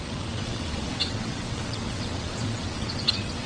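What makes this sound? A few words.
bird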